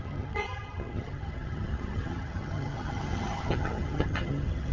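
A single short horn toot about half a second in, over a steady low rumble of passing vehicles, with two brief higher-pitched sounds later on.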